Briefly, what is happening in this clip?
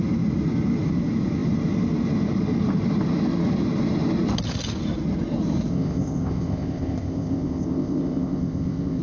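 Jet airliner cabin noise during landing: a steady rumble of engines and airflow as the plane touches down and rolls out on the runway.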